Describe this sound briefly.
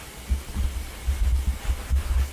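Muffled low footsteps thudding at an uneven walking pace, over a faint steady hum.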